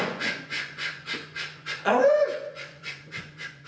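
A man panting quickly and rhythmically through the mouth, about four breaths a second, with one short voiced whine about two seconds in.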